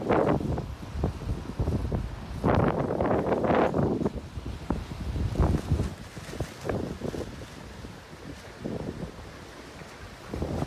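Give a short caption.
Strong storm wind blowing across a phone's microphone in loud gusts, with quieter lulls between the surges.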